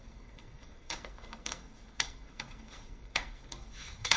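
Sharp plastic clicks and light knocks, about five spread unevenly across a few seconds, as a laptop's hard drive bay cover is pressed down onto the underside of the case to snap it into place.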